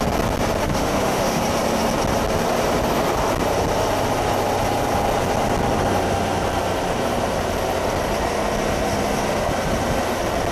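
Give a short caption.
Suzuki DL650 V-Strom's 645 cc V-twin engine running on the move, its pitch drifting gently up and down with the throttle, over a steady rush of wind and road noise.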